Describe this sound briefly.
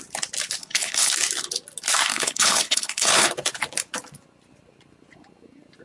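Silver foil wrapper of an O-Pee-Chee Platinum hockey card pack crinkling as it is torn open and peeled off the cards.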